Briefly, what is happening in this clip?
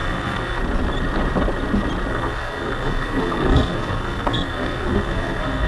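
Off-road 4x4 engine running steadily as the vehicle drives over rough dirt ground, loud on the onboard camera's microphone.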